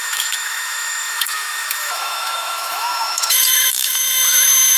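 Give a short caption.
Benchtop plastic extruder running, heard in fast-forward: a high-pitched, drill-like motor whine made of several steady tones that jump abruptly at a few cuts.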